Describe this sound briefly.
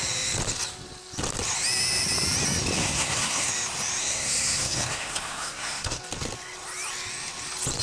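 Xray XB2 2WD buggy's 13.5-turn stock brushless motor and drivetrain whining up and down in pitch with the throttle, heard from a camera mounted on the car. Tyre rumble on the carpet track, with many sharp knocks from bumps and landings.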